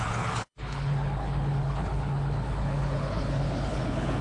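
Case Agri King tractor engine running steadily. The sound drops out for an instant under a second in, then comes back slightly louder with a heavier low rumble.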